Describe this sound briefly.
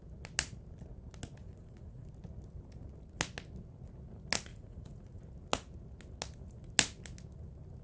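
Fireplace fire crackling: irregular sharp pops and snaps, about a dozen, over a low steady rumble.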